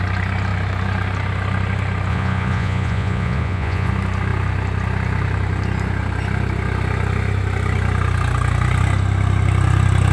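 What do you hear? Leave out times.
An engine idling steadily as a constant low hum.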